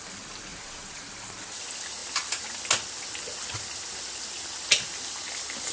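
Churro dough deep-frying in hot oil: a steady sizzle, with a few sharp clicks, the loudest about four and a half seconds in.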